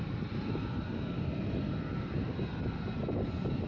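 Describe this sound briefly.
Two F-35A Lightning II fighters' Pratt & Whitney F135 turbofan jet engines running at taxi power, a steady low rumble with a faint high whine over it.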